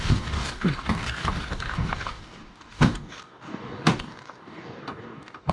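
Two shotgun shots about a second apart at an incoming duck, with a smaller sharp knock near the end.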